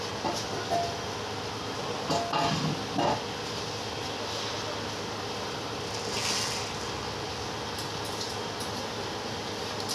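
A few sharp metallic knocks and clinks with a short ringing tail, the two loudest close together a little past two and a half seconds in, over a steady hum of room noise.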